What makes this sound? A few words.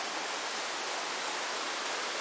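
creek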